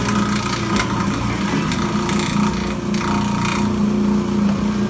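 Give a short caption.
Electric food grater running with a steady motor hum, with continuous scraping as peeled bananas are pressed into it and grated into masa.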